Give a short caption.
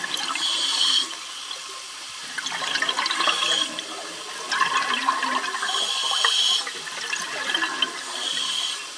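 Scuba regulator breathing underwater.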